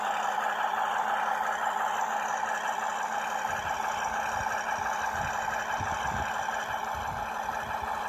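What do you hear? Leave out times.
A WPL B36 Ural RC truck's electric motor and gearbox whining steadily as it crawls under load.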